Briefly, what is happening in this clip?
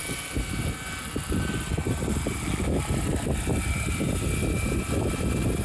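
Radio-controlled Roban Super Scale Bell 412 model helicopter flying low: the four-blade main rotor chopping with a steady whine from the drive and tail rotor, the sound swelling and fading as it moves about.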